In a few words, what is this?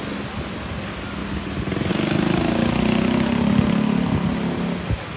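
vehicle engine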